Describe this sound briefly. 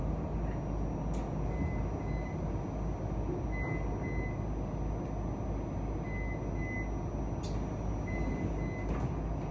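Cleveland RTA Green Line light-rail car running along the track, a steady rumble of wheels and running gear.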